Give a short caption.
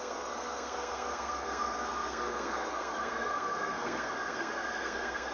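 ScotRail Class 158 diesel multiple unit pulling in, its engine and transmission whine growing louder as it approaches.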